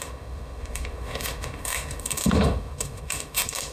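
Scissors snipping a foil Pokémon card pack's wrapper, with light clicks and crinkles of the wrapper. A knock about two and a half seconds in as the scissors are set down on the table, then the pack crinkles in the hands near the end.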